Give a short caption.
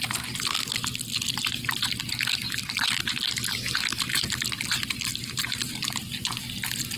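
Dog chewing and gnawing a piece of raw rabbit.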